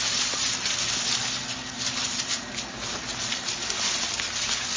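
Dry fallen leaves rustling and crunching under footsteps and dogs' paws in an irregular run of crackles, over a low steady hum.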